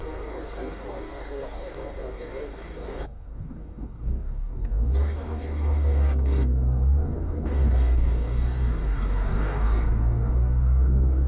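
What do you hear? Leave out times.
Car engine and road rumble heard inside the cabin while driving in city traffic.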